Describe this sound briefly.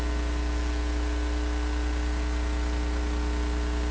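Steady low electrical hum with a faint hiss underneath: mains hum on the audio line, with no other sound.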